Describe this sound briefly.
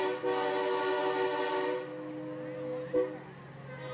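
Semi-truck air horns sounding chords.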